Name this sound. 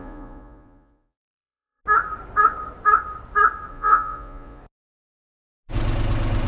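crow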